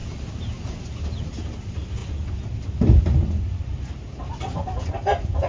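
Aseel Parrot hen clucking, a quick run of short calls in the last second and a half or so. A dull low thump comes about halfway through.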